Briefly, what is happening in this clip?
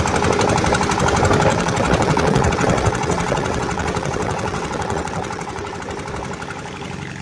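A small wooden fishing boat's engine running steadily under way, with a fast, even knocking beat.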